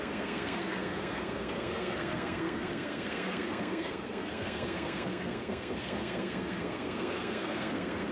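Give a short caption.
A freight train of tank cars rolling past at close range: a steady rumble of steel wheels on rail, with the clickety-clack of the wheels passing over rail joints.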